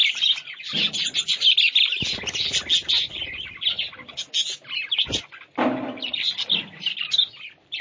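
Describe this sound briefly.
A group of budgerigars chattering and chirping without a break, many birds twittering at once.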